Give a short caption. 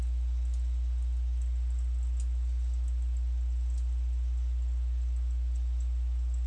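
Steady low electrical hum with overtones.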